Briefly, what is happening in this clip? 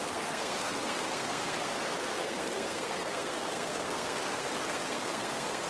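Steady noise of a helicopter in flight heard from inside the cabin: an even rush of engine, rotor and wind, with no break.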